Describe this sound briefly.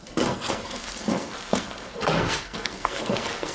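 Knocks and scraping from building work in a small room.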